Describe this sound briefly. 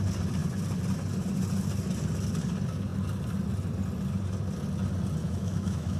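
Engine of a homemade tracked rice-hauling tractor fitted with a Mitsubishi engine, running at a steady speed as the machine drives across the field with a low, even hum.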